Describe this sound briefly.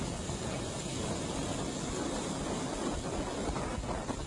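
Loud wind buffeting the microphone over a small boat's motor running on open water.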